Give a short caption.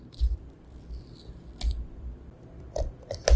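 Handling and unsealing of a cardboard iPhone SE box: several sharp clicks and taps of fingers on the card, short rustles, and the paper pull-tab seal strips being torn off.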